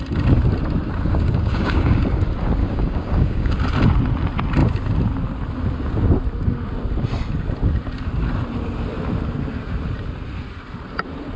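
Wind buffeting the microphone of a mountain bike camera while riding, over the rolling of the tyres on a dirt trail, with a few short clicks and rattles. The rush gets quieter over the last few seconds.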